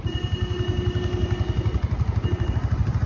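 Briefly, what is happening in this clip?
Motorcycle engine running steadily as the bike rides along, a rapid, even throb.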